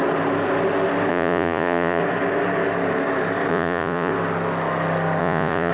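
Modified pulling tractor's engine running loud and steady at a constant pitch during a pull.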